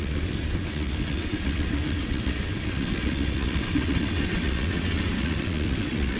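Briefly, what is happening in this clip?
Freight cars of a Norfolk Southern train rolling past on the rails: a steady rumble of wheels on track.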